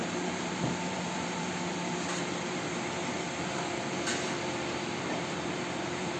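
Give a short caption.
Steady mechanical drone of bakery machinery, a hum over an even hiss, with a few light knocks.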